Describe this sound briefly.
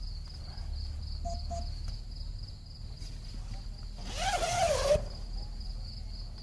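Steady insect chorus, a high, fast-pulsing trill, over a low rumble.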